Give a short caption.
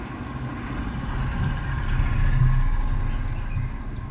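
A passing motor vehicle, unseen.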